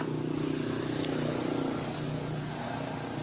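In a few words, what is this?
vehicle engine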